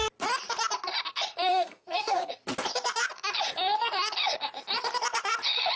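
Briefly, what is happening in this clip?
Babies laughing hard in repeated bursts.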